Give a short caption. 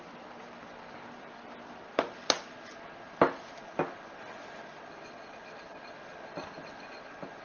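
Hands kneading soft pretzel dough on a floured plastic board, with faint rubbing and pressing.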